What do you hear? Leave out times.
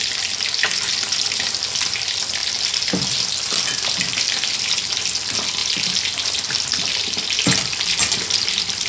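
Hot oil in a wok sizzling steadily around pieces of sun-dried red tilapia as they are lifted out with a slotted metal ladle, with a few sharp clicks.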